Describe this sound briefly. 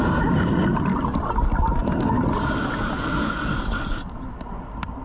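Underwater recording of a scuba diver breathing through a regulator.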